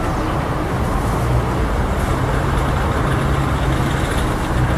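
Steady low rumble of an Airbus A320-family airliner's jet engines as it flies past.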